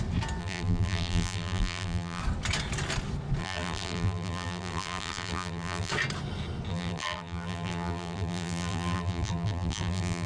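Metal tools and steering parts clinking and knocking at irregular intervals under a car as a power steering rack is refitted, with one sharper knock about seven seconds in.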